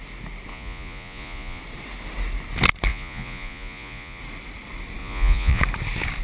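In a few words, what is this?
whitewater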